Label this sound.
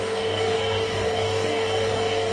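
lathe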